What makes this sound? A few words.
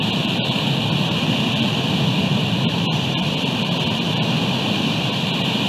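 wind and surf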